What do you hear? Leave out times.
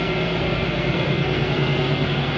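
Ursus CitySmile 12LFD city bus, heard inside the cabin.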